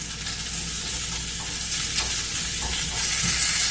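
Patty pan squash, carrots and spinach sizzling in a frying pan while a spatula stirs them, with a few light scrapes of the spatula against the pan.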